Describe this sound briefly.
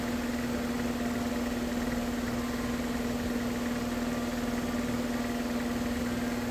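Steady machine hum with one strong low tone that does not change, and faint short higher notes here and there.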